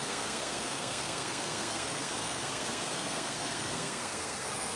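Shallow river flowing, a steady rush of water. A faint thin high tone joins about four seconds in.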